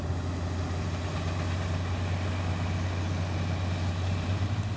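Big farm tractor's diesel engine running steadily at low speed while hooked to a pulling sled, a deep, even rumble with a slight throb near the end.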